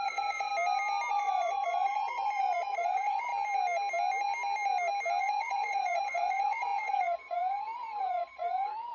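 Several NOAA weather radios sounding their tornado-warning alerts at once: a siren-like tone rising and falling about once a second, over steady rapid beeping and a held alarm tone. The alarms cut off near the end.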